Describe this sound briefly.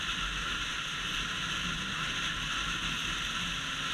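Steady wind blast over a helmet-mounted action camera's microphone while riding a motorcycle at road speed.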